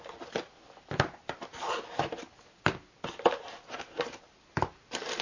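Plastic bags of game pieces crinkling as card decks and bagged components are lifted from a cardboard box and set down on a wooden table, with several sharp taps as pieces land.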